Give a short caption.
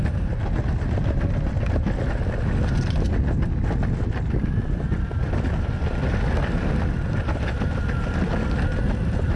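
Six-wheel DIY electric skateboard rolling over pavement: a dense, steady rumble from its wheels, with wind buffeting the microphone and a faint whine at times.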